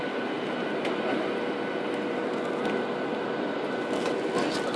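Steady cabin noise of a Boeing 737 airliner on approach: jet engine and airflow as heard inside the cabin, an even rush with a faint steady hum and a higher whine. A few short clicks sound near the end.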